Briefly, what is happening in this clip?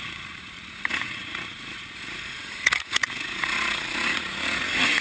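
KTM 450 dirt bike's four-stroke single-cylinder engine under way, revving up and down as it is ridden over rough ground, with knocks and rattles from the bike over bumps.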